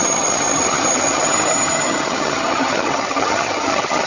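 Miniature kerosene-fuelled turbojet engine running: a thin, high whine climbing slowly in pitch over a steady rushing noise as the turbine spools up, just above idle.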